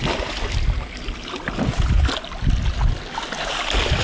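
Irregular knocks, bumps and rustling of handling gear and a catch aboard a small aluminium fishing boat.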